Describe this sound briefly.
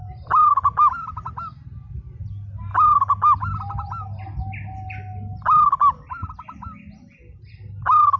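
Zebra dove (perkutut) cooing.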